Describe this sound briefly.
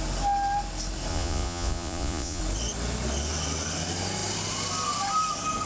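Lonking CDM833N wheel loader's diesel engine running and revving up and down as it digs, lifts and drives, with a whine that rises and falls.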